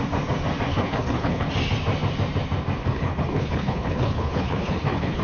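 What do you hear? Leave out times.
Steady rumble and clickety-clack of wheels on rails heard from inside a V set intercity electric train carriage in motion.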